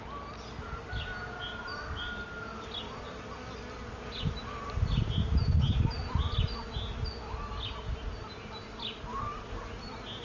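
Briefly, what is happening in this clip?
Honeybees buzzing at cherry blossoms, a steady hum, with occasional low rumbles of wind on the microphone.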